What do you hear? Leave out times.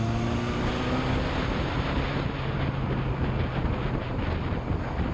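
Motorcycle engine accelerating.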